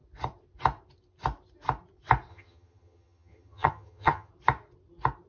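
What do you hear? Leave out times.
Kitchen knife slicing hachiku bamboo shoots on a wooden cutting board.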